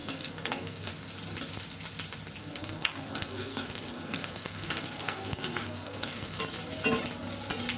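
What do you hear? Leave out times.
Cubed onion pieces sizzling and crackling in hot refined oil in a kadhai as they are lightly fried, stirred with a metal spatula whose scrapes and taps on the pan come through as frequent small clicks.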